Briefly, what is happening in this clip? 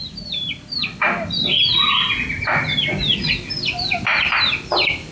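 Common iora (cipoh) singing in full voice: a rapid, chattering run of short, sharp down-slurred notes, broken by a few brief pauses.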